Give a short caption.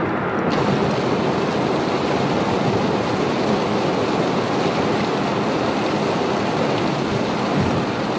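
Heavy rain on a car and tyres hissing on a flooded expressway at speed, heard from inside the cabin as a steady wash of noise.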